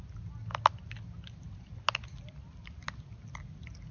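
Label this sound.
monkey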